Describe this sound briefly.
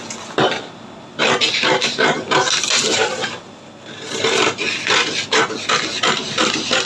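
Scissors cutting through paper pattern, a run of quick snips with the paper rustling and crinkling, broken by a few short pauses.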